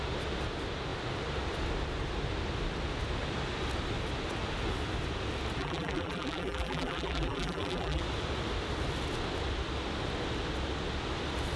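Steady rush of breaking surf from a typhoon swell, with onshore wind rumbling on the microphone.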